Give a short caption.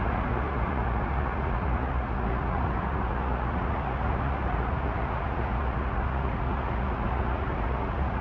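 Raft sliding down a fiberglass water-slide tube.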